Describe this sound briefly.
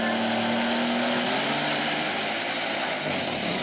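Modified pulling tractor's engine running loud at steady high revs under load.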